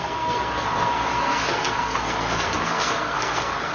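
Plastic packaging rustling and crinkling as a bagged plush toy is handled, over a steady background hiss. A faint steady whine runs through the first half.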